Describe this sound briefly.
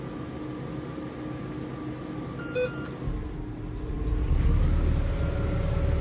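School bus started.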